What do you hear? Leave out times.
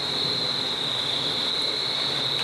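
Crickets chirping in a steady, unbroken high-pitched trill.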